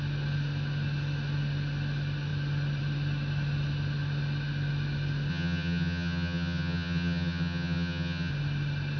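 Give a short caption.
Steady low mechanical hum, unchanging throughout.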